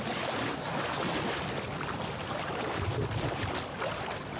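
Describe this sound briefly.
Floodwater splashing as a man swims and another wades through waist-deep water.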